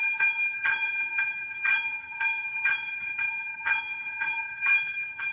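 Level-crossing warning bell ringing at a steady pace of about two strokes a second, each stroke ringing on between strikes. It is the signal that the crossing is closed for an approaching train.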